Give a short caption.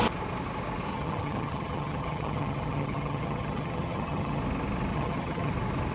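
Road traffic, with a large coach bus driving past.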